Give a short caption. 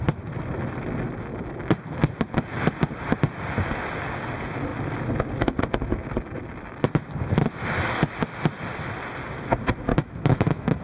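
Large aerial fireworks display.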